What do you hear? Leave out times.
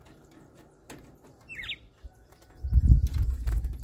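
Red-cowled cardinals calling in short notes and chirps while flapping their wings around a wire cage.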